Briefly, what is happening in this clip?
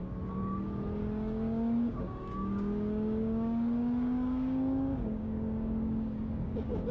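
Car engine pulling through the gears.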